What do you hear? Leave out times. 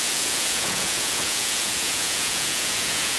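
Steady, loud rush of freefall wind over a skydiving camera's microphone, an even hiss with no other sound in it.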